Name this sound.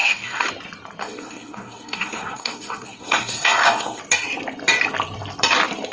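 ladle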